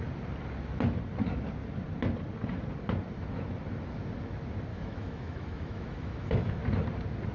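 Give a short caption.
Aerial fireworks display.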